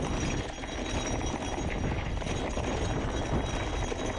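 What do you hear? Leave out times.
Norco Search XR steel gravel bike riding down a rough dirt trail: tyres crunching over gravel and rocks and the bike rattling with many small knocks, over a steady low rumble of wind on the microphone.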